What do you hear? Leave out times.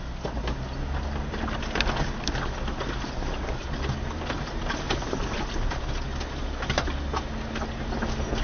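Off-road vehicle engine running at low speed under load while crawling up a steep rocky hill, with scattered knocks and clunks from the tires and suspension going over rocks.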